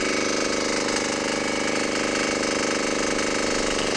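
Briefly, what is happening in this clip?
Small 168F single-cylinder diesel engine running steadily, driving a log splitter's hydraulic pump.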